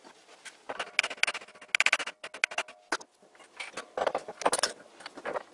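Irregular metal clinks and knocks from hands working the stepped belt pulley along a lathe spindle during teardown, several a second, loudest about one and a half seconds in.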